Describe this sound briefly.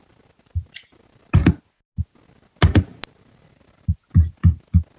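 Irregular clicks and light knocks from a computer mouse and keyboard, about a dozen in loose clusters.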